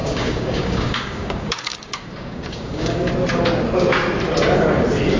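A carrom shot: the flicked striker clacks into the carrom men, giving a quick run of sharp clicks about one and a half to two seconds in, over voices in the background.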